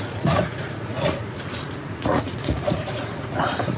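A few faint, separate taps and rustles of cello-wrapped trading card packs being lifted out of a cardboard box and stacked on a table.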